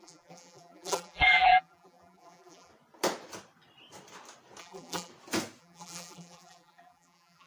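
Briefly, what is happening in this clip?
Scissors snipping and scraping through packing tape on a cardboard box, in short scattered clicks and scrapes.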